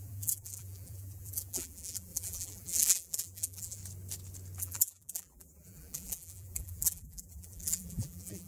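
Ferro rod scraped hard with a knife, a series of short, sharp, uneven scrapes: sparks being struck into tinder to light a fire.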